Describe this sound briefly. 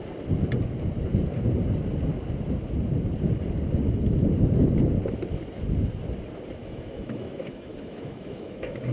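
Rotary screw fish trap turning in a river current: water rushing and churning through the rotating cone and debris-filled live box, in uneven surges.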